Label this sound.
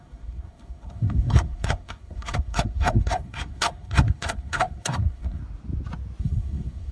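ratchet spanner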